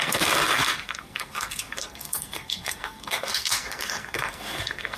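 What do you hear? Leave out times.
Baking parchment crinkling and tearing as it is peeled by hand off a sponge roll that is being rolled up, the paper sticking to the cake.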